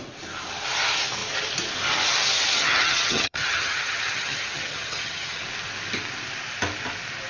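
Chicken curry masala sizzling in a hot metal kadai while being stirred and scraped with a metal spatula, at the kosha stage of frying the chicken down in its spices. A steady sizzle, loudest in the first half, with a few spatula scrapes and clicks; it breaks off for an instant about halfway.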